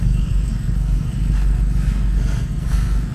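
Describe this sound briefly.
Low, fluctuating outdoor rumble on a handheld camera's microphone as it is carried along a vineyard row.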